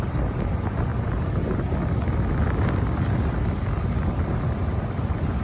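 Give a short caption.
Steady rumble of a moving road vehicle, with wind buffeting the microphone.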